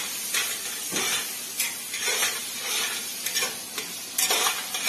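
A long metal ladle stirring boiled kidney beans into thick, sizzling onion-tomato masala in a metal pot, scraping against the pot about twice a second over a steady frying hiss.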